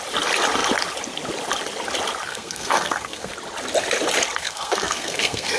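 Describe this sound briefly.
Small lake waves lapping and splashing on a pebble shore, with a constant patter of small splashes and clicks.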